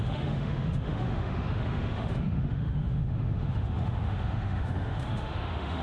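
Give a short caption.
Motor vehicles passing close by: a steady rush of tyre and engine noise that swells and fades as they go past.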